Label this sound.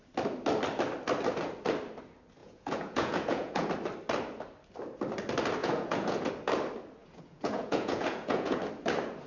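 cardboard packet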